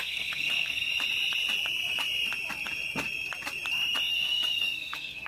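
Crowd blowing shrill whistles in a long, steady, slightly wavering blast, with scattered clapping; it fades near the end.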